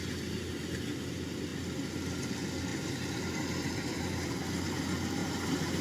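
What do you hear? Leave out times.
Kubota crawler combine harvester's diesel engine and threshing machinery running steadily under load while harvesting rice, with a strong low hum.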